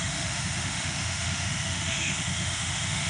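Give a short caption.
Diesel dump truck engine running while its hydraulic hoist tips the bed up.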